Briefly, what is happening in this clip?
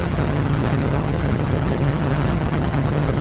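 Steady engine drone and wind rush on the microphone of a vehicle cruising at motorway speed among a convoy of motorcycles. The sound holds level, with no revving or sudden events.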